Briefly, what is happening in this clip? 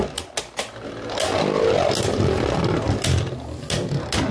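Dusk Balkesh B5 and Right Artemis A5 Beyblade Burst tops spinning and clattering against each other in a plastic stadium, with a low whir and sharp clicks at each hit.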